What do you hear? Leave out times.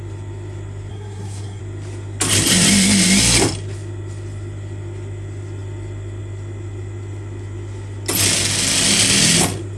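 Sewing machine stitching a fabric strip in place in short runs.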